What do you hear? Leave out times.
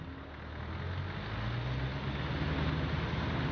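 A steady diesel engine drone with a few sharp knocks. After a short dip, the loaded Scania R500's straight-piped V8 pulls away hard, its pitch climbing again and again as it shifts up through the gears.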